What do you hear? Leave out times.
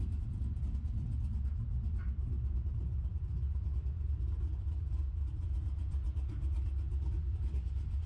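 Chevrolet Silverado's swapped-in LQ4 6.0-litre V8 idling with a steady, deep exhaust rumble.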